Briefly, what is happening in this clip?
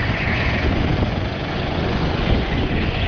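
Go-kart engine running hard under the driver, heard from onboard, with its pitch rising and falling as the kart slows for corners and accelerates out of them, over steady wind and road noise.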